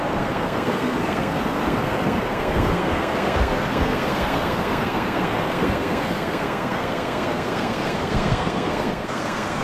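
Loud, steady rushing of river whitewater as a kayak runs a rocky rapid, with water churning close around the hull. The hiss eases slightly near the end as the boat reaches calmer water.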